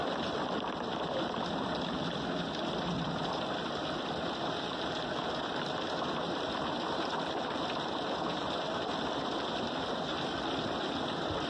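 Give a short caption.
Steady rain falling during a thunderstorm, with low thunder rumbling now and then.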